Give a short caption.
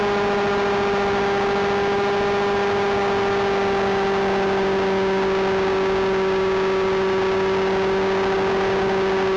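Thunder Tiger Raptor RC helicopter's glow (nitro) engine running steadily at flight speed, together with the whir of its wooden main rotor blades, picked up very close and loud by a camera on the helicopter's own frame.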